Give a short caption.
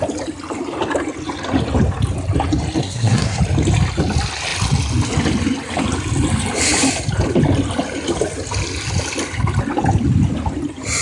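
Water rushing and gurgling along the hull of a small sailboat under way.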